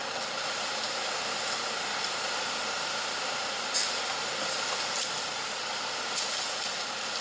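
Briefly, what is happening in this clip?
Tractor engine running steadily as a forwarder's hydraulic grapple crane loads logs.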